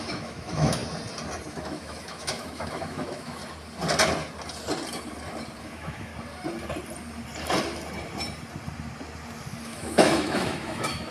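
Hyundai excavator's diesel engine running steadily while it loads broken rock into a truck, with a sharp clatter of rock and metal every few seconds as loads drop into the truck bed.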